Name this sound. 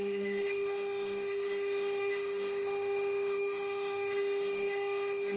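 rotary grinder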